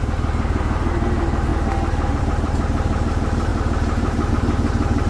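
Vehicle engine idling steadily with an even, rapid pulse, the engine still switched on.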